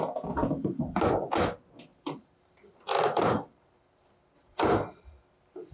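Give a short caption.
A series of separate knocks and thumps with short scraping noises between them.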